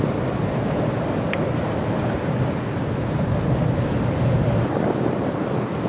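Steady wind buffeting the microphone over a low, even rumble, with a brief high-pitched squeak about one and a half seconds in.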